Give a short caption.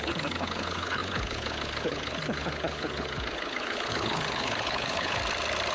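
Four-cylinder common-rail TDI diesel idling with its usual diesel clatter, having just caught after cranking on a freshly fitted injector with the fuel system bled. It runs evenly, described as running like new.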